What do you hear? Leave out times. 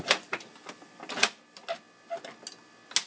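Rod hockey table game being played.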